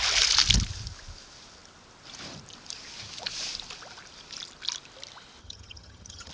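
A hooked northern pike thrashing at the water's surface, a loud splash in the first second with a low thump, then smaller splashes and water slapping as it is played beside the canoe.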